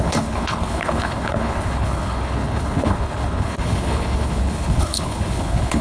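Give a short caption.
Car tyre rolling slowly onto plastic objects on asphalt, crushing them.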